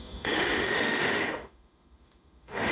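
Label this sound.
hand blender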